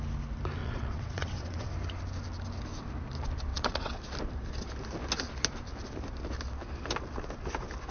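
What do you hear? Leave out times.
Hands handling the wiring and plastic fan housings of a Ford Escape Hybrid's traction-battery compartment: scattered clicks, knocks and rattles over a steady low rumble.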